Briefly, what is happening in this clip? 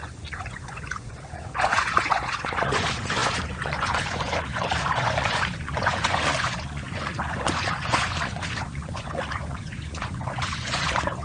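Bare feet wading and churning shallow muddy water.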